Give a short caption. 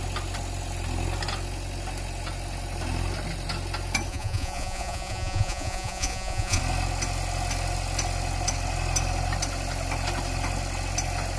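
Diesel engine of a JCB 3DX backhoe loader running steadily as it digs soil and loads it into a tractor trolley, with scattered clanks and rattles from the bucket and arm.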